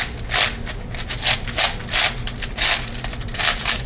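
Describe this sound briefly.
ShengShou 8x8x8 puzzle cube's plastic layers clicking and clacking as they are turned fast in a speedsolve: a quick, uneven run of clicks with brief pauses.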